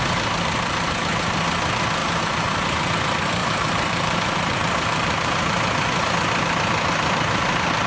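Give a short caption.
Several tractor engines idling and running together as a steady mechanical drone.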